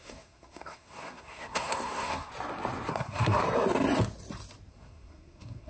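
Small cardboard box being opened by hand: flaps rustling and scraping while a centrifugal clutch is lifted out, loudest about halfway through.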